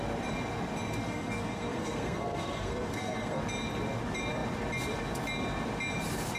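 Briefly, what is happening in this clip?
Diesel-electric locomotive rolling past at close range with a heavy low engine rumble.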